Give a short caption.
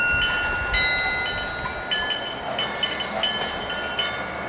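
Chimes ringing at several different pitches, struck at irregular moments, each tone ringing on and overlapping the others, the way wind chimes sound.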